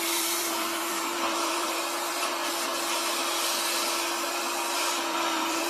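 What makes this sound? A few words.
shop vacuum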